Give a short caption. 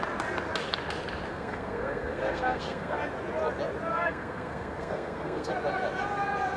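Ground-microphone ambience at a cricket stadium: distant voices of players and spectators calling and chattering over a steady background hum.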